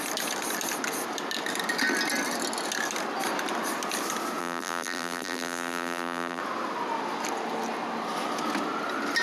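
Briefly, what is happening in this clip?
Irregular crackling and clicking as a paper mask is peeled off wet spray paint, over steady street noise.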